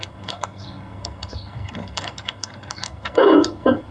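Small scattered clicks and taps of kitchen handling while dried oregano is added to raw eggs in a ceramic bowl, with a louder short clatter about three and a half seconds in and a smaller one just after.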